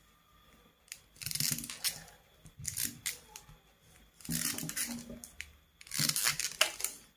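Kitchen knife cutting through a ball of risen pizza dough against the plastic tablecloth beneath, in four short noisy strokes about a second and a half apart, each with a soft thud.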